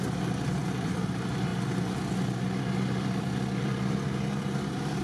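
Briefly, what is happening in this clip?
Modified UAZ off-road vehicle's engine running steadily as it drives along, an even drone with no revving or gear changes.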